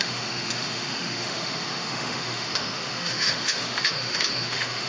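Steady mechanical room hum with a thin high whine. About three seconds in come a run of light metallic clicks and ticks as a steel retaining ring is screwed by hand onto the four-ball tester's ball cup.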